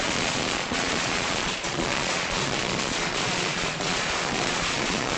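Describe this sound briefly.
Ground fountain firework spraying sparks.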